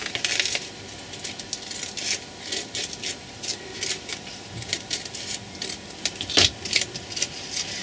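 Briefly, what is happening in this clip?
Small scissors snipping, with scattered rustles and light clicks of tape and plastic strips being handled.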